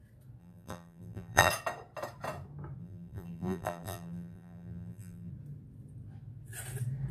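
Clinks and knocks of a metal kitchen tool and zucchini against ceramic and plastic bowls, the loudest about a second in. Near the end comes a run of quick, evenly spaced scraping strokes, about three a second, as a zucchini striper cuts grooves along the skin.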